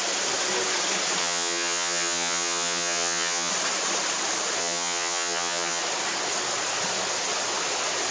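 Steady rush of underground water in a cave, a stream or small waterfall, cutting off suddenly near the end.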